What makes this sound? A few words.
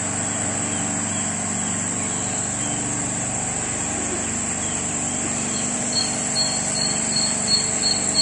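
chicks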